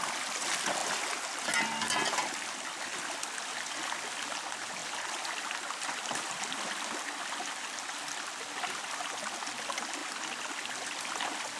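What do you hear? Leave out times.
Shallow creek water running steadily over rocks, with a few knocks and clatters as a sluice box is set into the flow.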